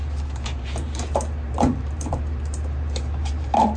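A few light clicks and knocks of a wax warmer and its parts being handled and fitted together, the loudest knock near the end.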